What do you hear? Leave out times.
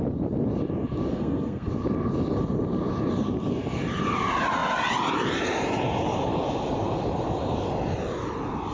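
JetCat turbine of a radio-controlled F-5E Tiger II model jet in flight.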